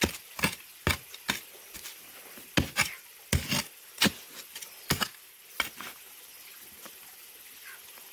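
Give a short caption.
Repeated sharp chopping blows on wood.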